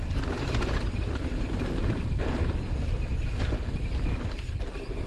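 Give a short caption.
Mountain bike ridden fast along a dirt singletrack: a continuous low rumble from the tyres and the bike jolting over the rough ground, with many clicks and rattles from the frame, chain and cables.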